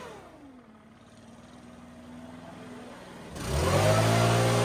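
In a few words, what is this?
leaf blower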